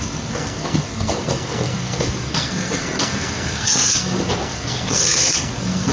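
A cordless drill driving screws into a front-loading washing machine's rear cover in two short bursts, about three and a half and four and a half seconds in, among clicks and knocks of the cover being handled and fitted.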